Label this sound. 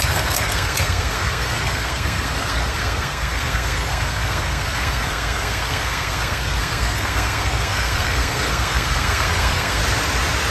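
background hiss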